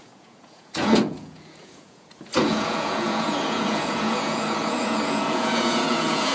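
A short thud about half a second in, then the BioPac'r grass-packing machine starts suddenly about two seconds in and runs with a steady mechanical hum.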